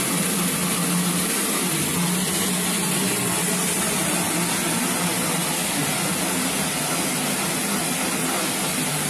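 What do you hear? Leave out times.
BOPP tape slitting machine running.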